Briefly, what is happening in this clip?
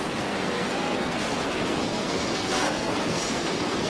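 Steady wind and road noise from riding a motorbike through traffic.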